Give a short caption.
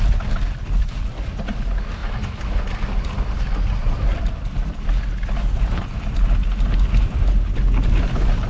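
Wind buffeting the microphone: a gusting low rumble that rises and falls unevenly.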